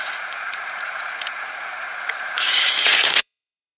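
Handling noise on a hand-held camera's microphone: a steady hiss with a few faint ticks, then a loud scraping rustle near the end that cuts off suddenly into silence.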